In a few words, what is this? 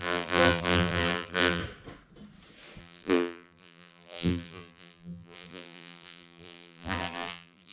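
furniture assembly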